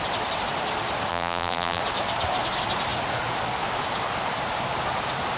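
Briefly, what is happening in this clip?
Outdoor background ambience.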